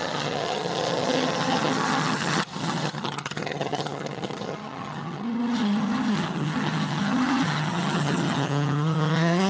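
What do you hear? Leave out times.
WRC Rally1 cars, a Ford Puma and a Hyundai i20 N, flat out on a gravel stage. Their turbocharged four-cylinder engines rev hard, the pitch climbing and falling again and again with gear changes and lifts through the corners, over a hiss of tyres and gravel.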